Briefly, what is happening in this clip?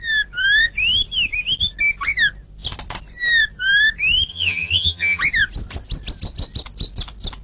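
White-rumped shama (murai batu) singing continuously: loud, varied whistled phrases of rising and falling notes and rapid slurred trills, mixed with sharp clicks, over a steady low hum.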